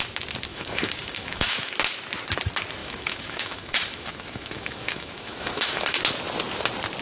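Small wood campfire crackling, with sharp irregular pops from the burning sticks, some louder snaps standing out.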